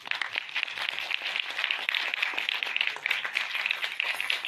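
Audience applause, many hands clapping, starting a moment in and keeping up at a steady level.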